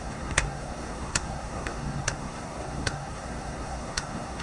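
Garrard Model 3000 record changer running with its tonearm down, giving sharp ticks a little more than once a second over a steady low hum; the changer's auto-trip is failing to detect the end of play.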